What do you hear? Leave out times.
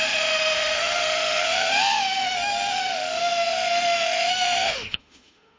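Brushless motors of a 3.5-inch FPV drone whining in flight, recorded on board, the pitch wavering up and down with the throttle.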